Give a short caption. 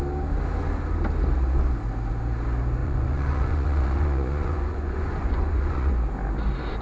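A car's engine and tyre noise heard from inside the cabin as it drives: a steady low rumble.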